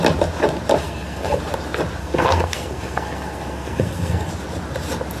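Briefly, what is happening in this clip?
Cotton shoelaces being pulled through the eyelets and tied on suede sneakers: faint rustling and rubbing of lace and shoe with a few soft clicks.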